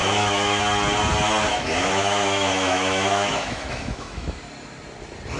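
Stihl chainsaw running at high revs while cutting, in two long pulls with a short dip between them. About three seconds in it eases off to a lower, quieter run, then revs up again near the end.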